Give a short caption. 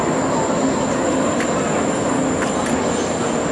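Steady high-pitched insect trill over an even background haze of outdoor noise.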